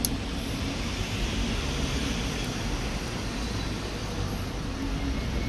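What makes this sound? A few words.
background noise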